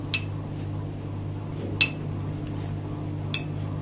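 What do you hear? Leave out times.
A metal spoon clinking against a bowl as yogurt is scooped out and spooned onto a plate.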